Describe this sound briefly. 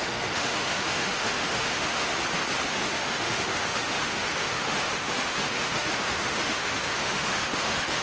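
Strings of firecrackers going off on the pavement in a dense, unbroken crackle of rapid bangs.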